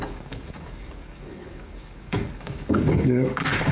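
Gloved hands fastening a nylon cable tie around insulated refrigerant pipe: a few faint clicks, then near the end a short sharp rasp as the tie is zipped tight.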